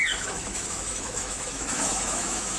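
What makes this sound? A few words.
waterhen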